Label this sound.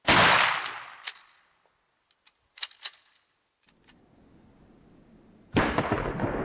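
rifle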